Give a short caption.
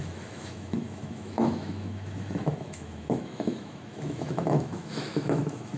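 A clear plastic bag crinkling and rustling, and taped packets being handled by gloved hands, with scattered knocks on a tabletop.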